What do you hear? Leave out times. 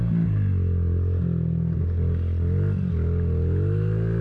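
Honda CRF50 pitbike's small single-cylinder four-stroke engine ridden hard around a tight dirt track. Its pitch climbs and falls again and again as the throttle is opened and closed through the corners.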